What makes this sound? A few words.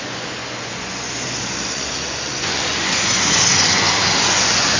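traffic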